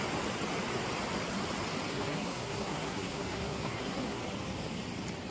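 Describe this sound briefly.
Mountain stream rushing over small waterfalls: a steady, even rush of water.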